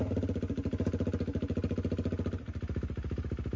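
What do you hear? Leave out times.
KTM RC 390 single-cylinder engine idling through an aftermarket exhaust being sound-checked, with steady, even exhaust pulses.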